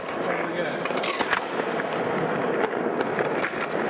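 Skateboard on a concrete floor: a couple of sharp clacks about one and a half seconds in as the board goes down, then the steady rumble of its wheels rolling as the skater pushes off.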